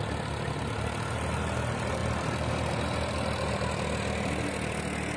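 Tractor diesel engine running steadily and loudly close by, pulling a sand leveller.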